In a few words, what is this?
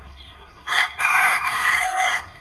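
rooster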